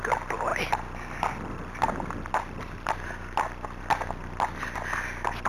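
A Friesian horse's hooves striking a tarmac lane at a walk, about two even hoofbeats a second.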